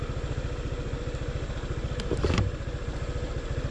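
Motorcycle engine running steadily at low speed on a rough stony dirt track, with a brief clattering knock a little past halfway through.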